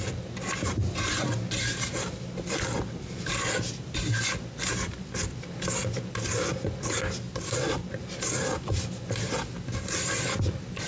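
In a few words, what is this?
mixing bowl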